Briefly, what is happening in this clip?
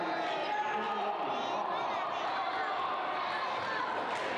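Spectators chattering in a gymnasium during a basketball game, with a basketball bouncing on the hardwood floor now and then.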